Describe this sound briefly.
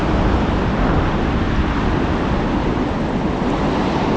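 Ocean surf breaking and washing up a sandy beach, swelling and easing with each wave, with wind buffeting the microphone.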